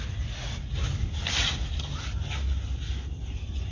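Pieces of cardboard being handled and swished over a charcoal fire pit: a few short papery swishes over a steady low rumble of wind on the microphone.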